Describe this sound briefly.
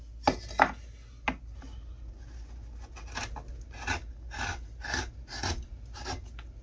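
Hand chisel and gouge paring a softwood 2x4 block, a run of short scraping cuts as chips come away.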